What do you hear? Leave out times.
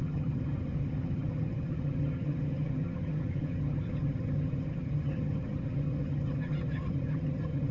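Motorboat engine running at a steady speed while the boat is under way.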